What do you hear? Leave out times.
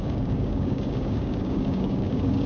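Steady rumble of a moving vehicle heard from inside the cab: road and engine noise with a low hum running underneath.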